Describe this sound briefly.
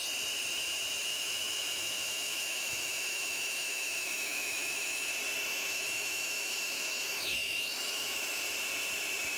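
Brazing torch flame hissing steadily as it heats a copper fitting joint, with a steady high whistle running through the hiss. The sound shifts briefly a few times.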